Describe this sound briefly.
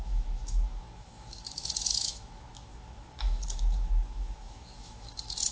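Kitchen knife slicing through a peeled raw potato held in the hand.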